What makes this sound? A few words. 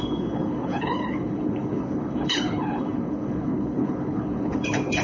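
cat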